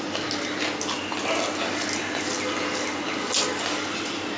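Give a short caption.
Hand mixing and squishing wet rice with taro-leaf greens (kochur shak) on a steel plate: soft wet squelching and scattered clicks of fingers against the plate, with eating sounds.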